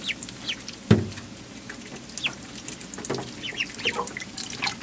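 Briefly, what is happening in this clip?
Many ducklings peeping in short, high chirps all through, with small splashes and drips as they paddle in shallow water.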